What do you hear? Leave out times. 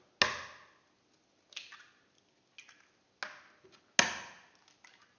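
Two eggs cracked one after the other against the rim of a glass mixing bowl.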